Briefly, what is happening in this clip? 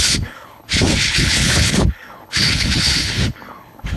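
A person blowing hard, breath after breath, onto the rising foam of a pot of macaroni that is boiling over, to knock the foam down.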